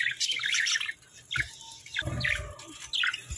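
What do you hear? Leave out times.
A flock of budgerigars chirping and chattering in quick, irregular bursts with short pauses between.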